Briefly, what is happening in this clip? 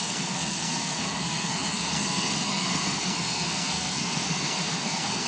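Bell Huey-type helicopter's turbine engine spooling up during startup.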